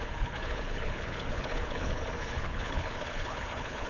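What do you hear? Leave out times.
Wind buffeting the microphone and tyre rumble from a bicycle rolling along a paved road.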